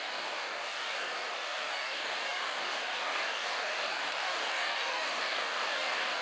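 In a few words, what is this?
ocean waves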